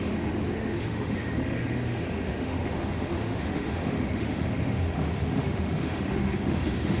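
Freight train's tank cars and boxcars rolling past at close range: a steady rumble of steel wheels on the rails.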